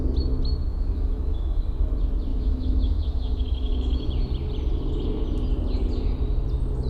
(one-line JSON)
{"title": "Morasko Nature Reserve, eastern border - wildboar kingdom", "date": "2015-04-11 12:38:00", "description": "(bianarual) forest activity at the border of the Morasko Nature Reserve. all treas crackling as if there are releasing pockets of air. inevitable roar of various planes.", "latitude": "52.48", "longitude": "16.90", "altitude": "138", "timezone": "Europe/Warsaw"}